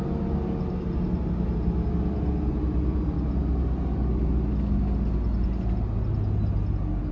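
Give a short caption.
Cabin sound of a 2005 Mercedes-Benz OH1728 coach on the move.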